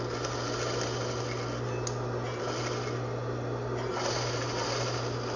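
Sewing machine stitching through layers of fabric in two runs: one during the first two seconds, then again from about four seconds in, with a single click between them. The stitching is a holding seam across the bag's flap and strap.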